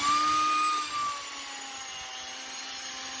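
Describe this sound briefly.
Triton 3¼ HP plunge router with a 2.5-inch carbide insert flattening bit, riding a router sled and surfacing a cedar slab. It makes a steady motor whine over a hiss of cutting, and the pitch dips and rises again a few times.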